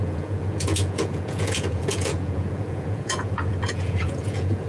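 Irregular sharp clicks and light clatter of kitchen things being handled, over a steady low hum.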